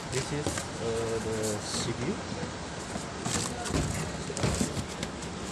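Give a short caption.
Packing materials being handled: plastic air-cushion wrap and bags crinkling, and foam blocks and cardboard flaps knocking and scraping.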